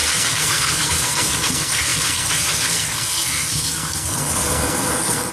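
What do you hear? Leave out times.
Kitchen tap running onto shrimp in a mesh strainer in a stainless steel sink.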